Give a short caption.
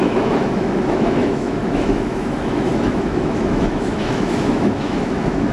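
Rusich 81-740/741 metro train running through a tunnel, heard from inside the car.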